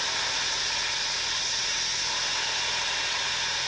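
Steady hiss of liquid oxygen venting from the Falcon 9's transporter erector lines on the launch pad, as the lines are cleared before launch.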